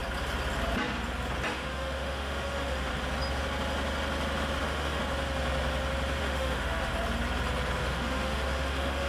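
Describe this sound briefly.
2A042 military 42-cubic-inch two-cylinder air-cooled engine running steadily at constant speed, driving the excavator's hydraulic pump.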